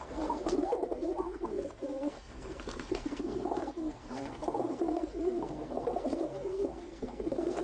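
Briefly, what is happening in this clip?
Domestic pigeons cooing steadily, with many coos overlapping.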